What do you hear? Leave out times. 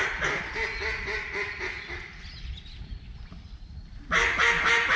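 Rapid duck quacking and chatter in long runs.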